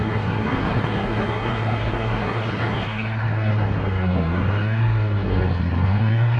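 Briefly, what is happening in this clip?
Car engine heard from inside the cabin while driving a lap of a race circuit, running at fairly steady revs over road and wind noise.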